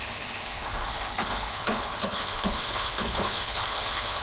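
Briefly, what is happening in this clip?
Chopped red onion dropped into hot oil in a frying pan.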